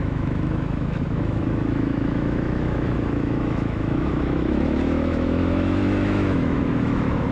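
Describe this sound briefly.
Honda CRF450RX dirt bike's single-cylinder four-stroke engine running under way, its pitch rising as it accelerates and dropping back with gear changes several times.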